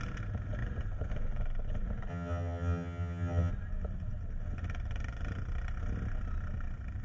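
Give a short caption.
ATV engine running as the quad drives over a rough forest trail.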